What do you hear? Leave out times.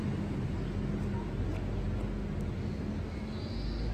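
Steady low traffic rumble with a faint engine hum.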